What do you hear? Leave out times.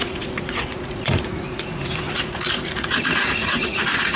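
Sandpaper rubbed back and forth by hand over the rusty face of a brake master cylinder, scouring off surface rust.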